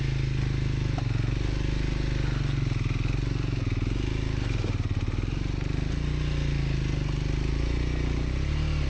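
Motorcycle engine running at low revs as the bike crawls slowly over loose boulders, the pitch wavering a little with the throttle about seven and a half seconds in.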